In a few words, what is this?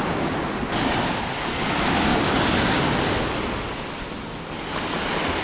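sea waves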